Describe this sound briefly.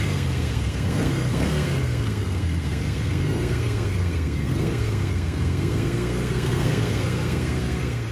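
Norton 650SS parallel-twin motorcycle engine idling through its mufflers.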